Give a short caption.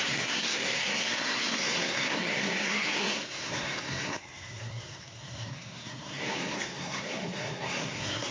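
Motor and wheels of a model double-deck tram running along the model railway track with a steady whirring, rattling sound.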